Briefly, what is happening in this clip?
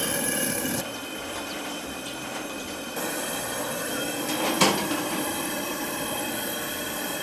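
Coleman 414 Limited two-burner liquid-fuel camp stove burning with a steady hiss and a whistling edge. It is broken by two sharp knocks.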